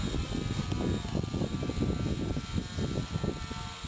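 Electric motor and propeller of a 3D aerobatic RC airplane whirring steadily as it hovers nose-up, under heavy wind buffeting on the microphone.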